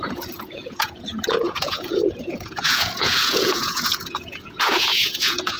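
Fancy pigeons cooing in a few short, low calls, with bursts of grain rattling as it is poured from a paper bag into their feed cups.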